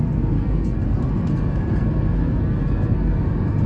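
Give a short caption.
Jet airliner cabin noise at a window seat during the descent toward landing: a steady rush of airflow and engine drone, with faint engine tones that drift slowly in pitch.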